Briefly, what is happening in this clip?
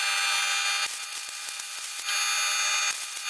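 Compressed-air blow gun blowing sanding dust off a small wooden board.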